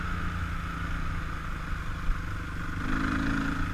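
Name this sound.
dirt bike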